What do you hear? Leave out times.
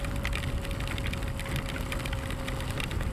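Wind and heavy rain noise on a motorcycle at highway speed: a dense crackle of raindrops over a low rumble, with a thin steady hum that slowly falls in pitch.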